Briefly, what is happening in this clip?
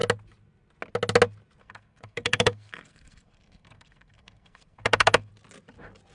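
Plastic push-in poppers being tapped home through a hard plastic door-store liner into a VW T5/T6 sliding door.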